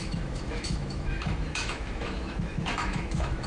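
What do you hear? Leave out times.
Irregular light clicks and knocks of metal on a PVC pipe roller and its bolts in a wooden frame, as the roller's bolts are loosened and adjusted so it spins freely.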